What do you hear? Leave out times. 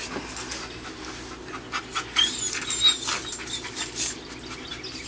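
A German shepherd and a boxer play-fighting, mouthing and scuffling at each other, with scattered sharp clicks and snaps throughout.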